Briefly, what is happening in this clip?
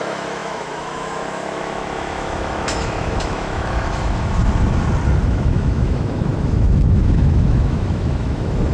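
Motor scooter being ridden, heard from a helmet-mounted camera.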